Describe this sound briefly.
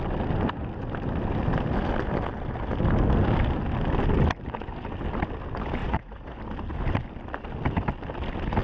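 Mountain bike descending a dirt and dry-leaf trail at speed, with wind buffeting the action camera's microphone and the tyres rushing over the ground. Frequent short knocks and rattles come from the bike bouncing over stones and roots.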